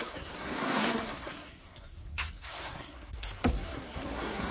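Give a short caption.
Canoe hull pushing through thin skim ice about a sixteenth of an inch thick: long swells of crunching, scraping ice along the hull, with a few sharp cracks and knocks.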